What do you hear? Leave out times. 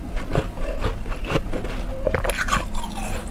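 Close-miked crunching of a thin sheet of ice being bitten and chewed: a dense run of sharp, brittle crackles and clicks that goes on without a break.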